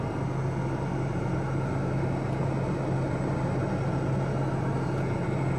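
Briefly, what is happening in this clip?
Piper Meridian's Pratt & Whitney PT6A turboprop engine and propeller droning steadily as heard inside the cockpit, a constant low hum over a rushing noise of airflow.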